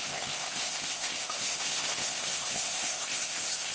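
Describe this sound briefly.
Homemade motor-driven sieve shaking back and forth, driven by an electric motor through a crank wheel, as it sifts substrate: its wooden frame and mesh screen clatter in a fast, steady rattle.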